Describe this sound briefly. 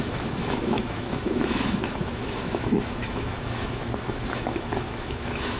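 Close-miked chewing and biting of a Philly cheesesteak skillet, with many irregular wet mouth clicks and smacks over a steady low hum.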